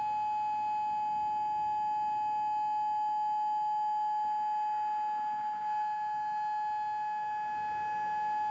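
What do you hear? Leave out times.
Federal Signal Modulator tornado siren sounding a steady tone held at one unchanging pitch, during a siren test.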